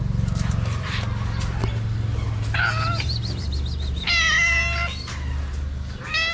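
A calico cat meowing three times, about a second apart, the middle meow the longest and loudest.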